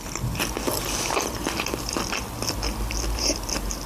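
Close-miked chewing of a mouthful of sushi roll: a string of small, irregular wet mouth clicks.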